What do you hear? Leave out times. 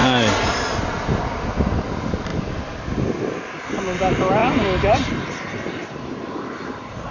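RC model jet's kerosene turbine engine in flight, making a pass.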